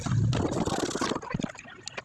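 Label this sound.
handling noise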